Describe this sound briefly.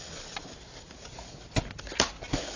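Clothes iron sliding and pressing over a damp cloth laid on wood strips, to steam them for bending, with a few sharp knocks.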